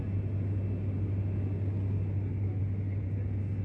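Steady drone of an ATR 72's turboprop engine and propeller in flight, heard from inside the cabin, with a strong, unchanging low hum.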